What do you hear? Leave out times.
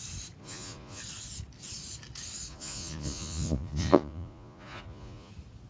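Aerosol spray adhesive being sprayed onto the back of a sheet of sandpaper.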